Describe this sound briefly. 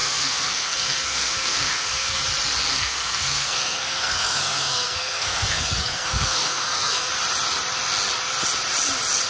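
About a dozen sharp hatchet blows chopping into a rosewood block, spaced irregularly.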